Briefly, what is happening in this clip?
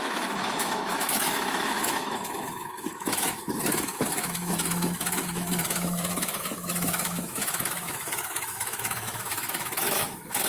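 Tractor diesel engines running hard under heavy load as two tractors pull against each other in a tug-of-war.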